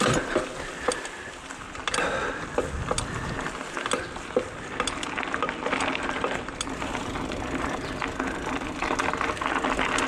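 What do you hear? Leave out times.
Mountain bike rolling fast over a rough dirt and grass trail, with the frame and parts rattling and clicking sharply over bumps above a steady rustle of the tyres.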